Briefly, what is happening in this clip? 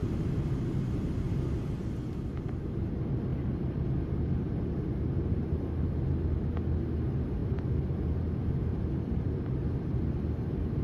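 Steady drone of a jet airliner's cabin in flight: engine and rushing air, mostly a deep rumble with a fainter hiss above it.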